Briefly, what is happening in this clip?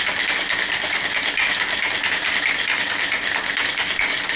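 Cocktail shaker shaken hard with ice to chill the drink.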